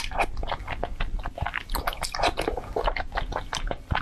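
Close-miked chewing and mouth sounds of a person eating spoonfuls of soft sweet soup: a quick, irregular run of short wet clicks.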